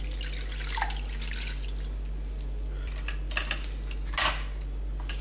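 Cold water poured from a plastic jug over cooked udon noodles in a pan: a soft trickle for the first couple of seconds, thinning into scattered drips and small wet sounds as the noodles are handled. One sharp knock about four seconds in.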